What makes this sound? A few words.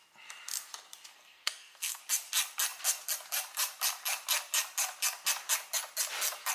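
ratchet wrench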